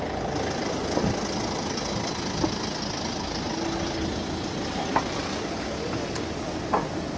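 Steady street noise of idling vehicle engines, with a few faint knocks.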